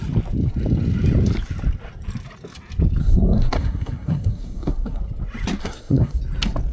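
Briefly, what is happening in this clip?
Wind buffeting the camera microphone on an open boat deck, an uneven low rumble that gusts and drops away, with scattered light clicks and knocks.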